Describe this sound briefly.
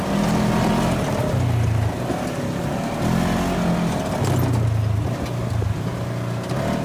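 Side-by-side off-road vehicle's engine running under way on a dirt trail, its pitch rising and falling again and again with the throttle.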